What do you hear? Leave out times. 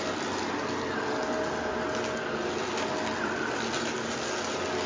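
Vacuum cleaner with a brushroll running over a rug.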